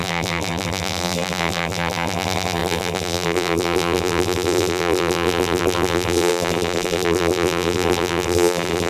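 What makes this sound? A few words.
motorcycle engine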